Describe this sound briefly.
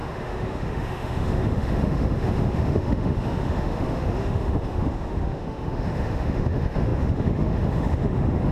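A Yamaha 50cc two-stroke scooter engine heard from the rider's seat, its pitch rising and falling as it moves slowly through traffic.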